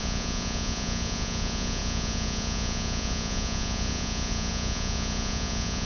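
Steady faint hiss with a low hum: the noise floor of a VHS tape playing past the end of its recording.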